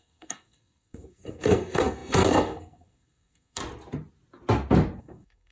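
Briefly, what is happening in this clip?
Refrigerator door being opened and shut, with a string of knocks and rattles from things in its door shelves being handled.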